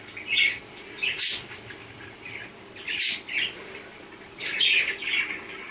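A bird chirping and squawking faintly in short, scattered calls, about five in a few seconds.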